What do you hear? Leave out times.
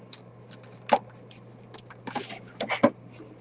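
A metal spatula prying 3D-printed plastic parts and support material off a perforated print board: irregular sharp clicks and small cracks as the plastic breaks away.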